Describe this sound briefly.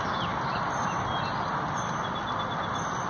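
Outdoor ambience.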